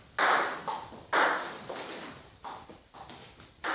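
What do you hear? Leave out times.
Table tennis ball striking bats and the table: a string of about nine sharp clicks, irregularly spaced, each ringing on briefly in the hall.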